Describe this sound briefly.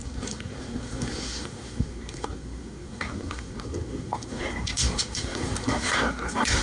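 A pit bull puppy and a Labrador puppy play-wrestling, mouthing at each other and scuffling.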